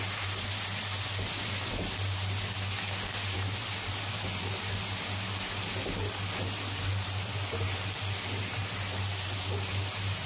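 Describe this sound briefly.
Corned beef and chopped vegetables sizzling in a nonstick wok as a wooden spatula stirs and scrapes through them, with scattered light knocks of the spatula on the pan. A steady low hum runs underneath.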